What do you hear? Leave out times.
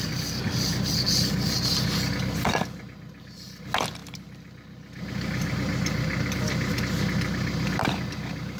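A vehicle engine idling steadily.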